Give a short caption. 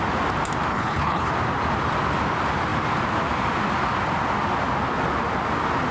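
Jet airliner engines on landing approach: a steady rushing noise with a faint high whine in the first part.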